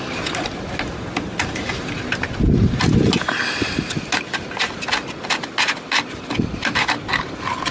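Scattered sharp clicks and small knocks of a plastic brake fluid reservoir cap being handled on a BMW E28's master cylinder, with one heavier knock about two and a half seconds in.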